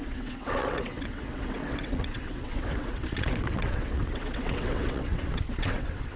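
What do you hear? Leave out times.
YT Decoy electric mountain bike descending a dirt trail: a steady rumble of tyres rolling over the dirt with wind on the microphone, and many short rattles and knocks from the bike over bumps.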